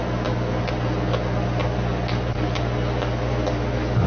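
Eight sharp percussion clicks at an even pace, a bit over two a second, keeping a steady tempo, over a steady low hum from the recording.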